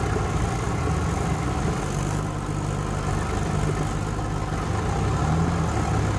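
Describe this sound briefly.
A vehicle engine idling steadily with a low, even rumble.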